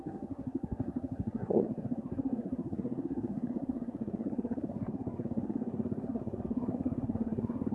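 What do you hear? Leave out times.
Kawasaki KLR 650's single-cylinder four-stroke engine running steadily as the bike rides a rocky dirt trail.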